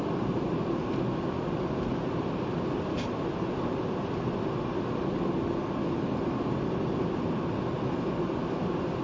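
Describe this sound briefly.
BMW E36 328i's M52 straight-six cruising steadily at about 2,000 rpm in fifth gear, heard from inside the cabin as an even engine drone mixed with road noise.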